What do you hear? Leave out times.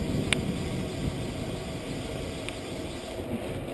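Wind buffeting the microphone of a chest-mounted action camera during a mountain bike ride, mixed with the bike's rolling noise on a concrete path.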